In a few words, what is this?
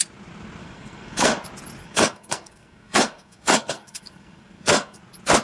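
pistol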